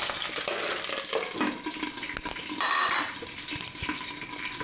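Green chillies dropped into hot mustard oil in a steel kadhai, sizzling and crackling hard as they fry. A sharp metal clank about two and a half seconds in, followed by a brief metallic ring.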